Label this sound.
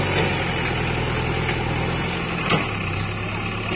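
backhoe loader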